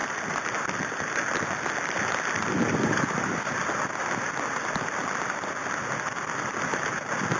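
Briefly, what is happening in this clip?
Heavy rain and wind on a Hobie catamaran: a loud, steady hiss of drops pattering on the boat and camera, with a few deeper whooshes of gusts or water surging against the hulls now and then.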